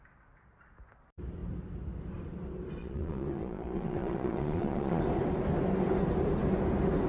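A train running on an elevated track overhead: a loud, steady rumble that starts suddenly about a second in, builds over several seconds, and cuts off abruptly near the end.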